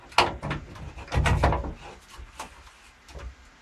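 Metal tools clicking and knocking as an adjustable spanner and split-joint pliers work against each other to undo a stiff nut on a ball float valve. The loudest knock comes about one and a half seconds in.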